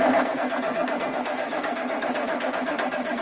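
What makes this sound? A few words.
diesel engine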